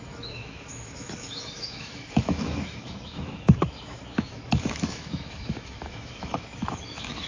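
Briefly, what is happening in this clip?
Birds chirping and tweeting in short high calls, over a low outdoor background, with scattered sharp knocks and clinks.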